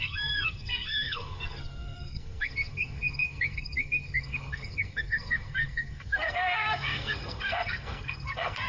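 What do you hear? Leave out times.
A coyote barking and yipping in a long run of quick, high-pitched calls, many of them rising and falling.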